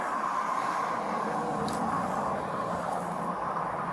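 Steady outdoor vehicle noise, an even rush that swells slightly over the first couple of seconds, with a faint click about two seconds in.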